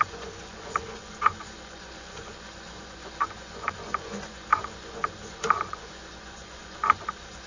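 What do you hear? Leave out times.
Sewer inspection camera being pulled back through the pipe on its push cable: a steady hum with scattered light clicks and ticks, some coming in quick little clusters.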